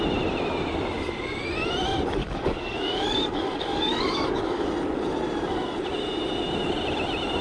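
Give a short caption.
Electric motor and drivetrain of a Traxxas Slash 2WD RC short-course truck.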